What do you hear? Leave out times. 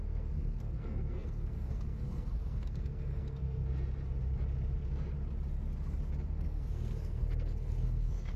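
Car driving, heard from inside the cabin: a steady low rumble of engine and road noise with a constant hum.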